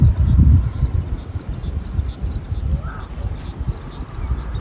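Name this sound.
insect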